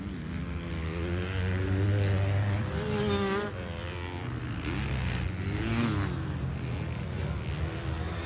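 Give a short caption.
Motocross dirt bike engines revving, their pitch rising and falling again and again as the bikes accelerate and back off round the track, with several running at once.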